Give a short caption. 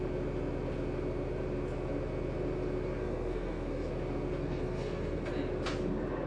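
Cabin sound of an Orion VII diesel-electric hybrid transit bus: a steady drone from the drivetrain with several held low tones, and a few light clicks and rattles from the interior.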